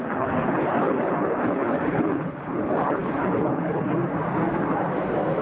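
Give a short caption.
Transall C-160 transport aircraft passing low overhead, its two Rolls-Royce Tyne turboprop engines running loud and steady.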